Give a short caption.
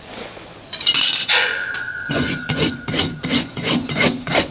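Farrier's hoof rasp filing a horse's hoof.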